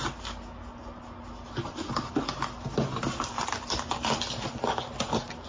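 Irregular light taps and clicks of things being handled on a table, a few at a time, with one sharper knock about halfway through.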